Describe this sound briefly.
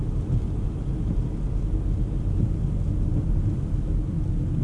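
Interior road noise of a 2024 Volvo XC40 B3 driving on a wet road in the rain.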